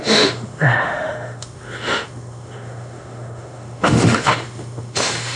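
Paper and cardboard rustling and sliding as a card and postcard are handled, in several short swishes; the loudest two come about three and a half and five seconds in.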